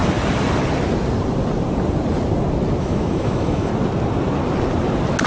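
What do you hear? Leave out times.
Ocean surf.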